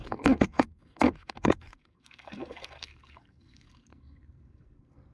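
Hooked fish thrashing at the water's surface beside a kayak, splashing hard several times in quick succession over the first two seconds. A softer burst of splashing follows about two and a half seconds in, then only faint lapping water.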